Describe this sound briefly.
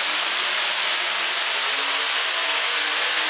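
Super modified two-wheel-drive pulling truck's engine at full throttle, dragging the sled down the track.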